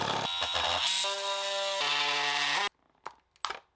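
Cordless oscillating multi-tool cutting into a lithium battery's plastic case, its pitch shifting as the blade bites. It stops about three seconds in, followed by two light knocks as the cut lid is pulled free.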